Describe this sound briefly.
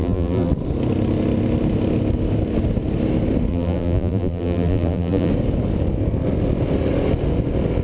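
Suzuki DR-Z400S single-cylinder four-stroke engine running under way, heard from the rider's helmet with steady wind noise.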